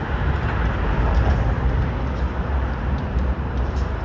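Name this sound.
vehicle engine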